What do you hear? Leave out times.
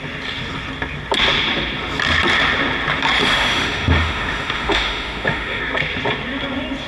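Hockey pucks striking a goalie's pads and stick on the ice.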